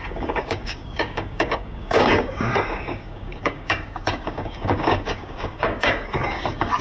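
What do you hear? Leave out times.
Screwdriver prying at the clips of a top-load washer's plastic tub ring: irregular clicks, scrapes and sharp knocks of metal on plastic and sheet metal, a few of them louder than the rest.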